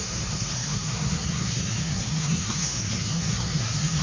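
Steady low background rumble with an even hiss over it, like outdoor wind or distant traffic noise on the microphone.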